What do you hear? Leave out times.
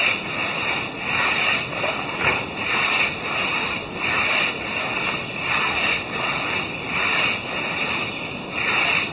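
Hand saw cutting through a maple log.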